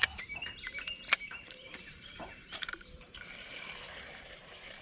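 Spinning rod and reel being handled: a few sharp clicks and knocks over the first three seconds, the loudest about one and a half seconds in.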